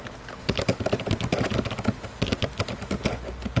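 Typing on a computer keyboard: a quick, irregular run of key clicks, with a few sharper, louder strokes among them.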